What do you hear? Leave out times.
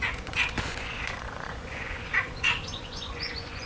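Birds calling: many short chirps and calls, one after another at irregular spacing.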